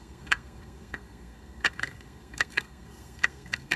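Handling noise: about eight light, sharp clicks and taps at irregular intervals as a paper carrier strip of surface-mount resistors is turned over against a circuit board.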